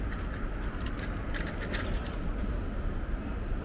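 Steady wind and road rumble from a moving electric bike, with light metallic jingling rattles scattered through it, the loudest cluster about two seconds in.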